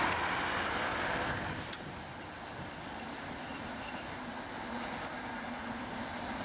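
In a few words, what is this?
diesel locomotive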